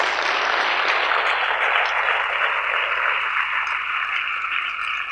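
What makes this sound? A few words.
audience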